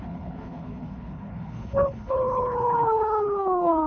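A woman yawning aloud: a short vocal sound about two seconds in, then a drawn-out yawn whose pitch falls steadily for about two seconds.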